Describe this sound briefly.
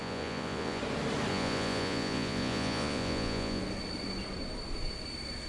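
Passenger train pulling in along a station platform: the rumble of the coaches swells to a peak.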